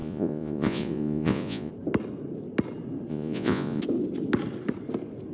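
A basketball being dribbled on a hard outdoor court: about ten sharp bounces at an uneven pace, over a steady low background noise.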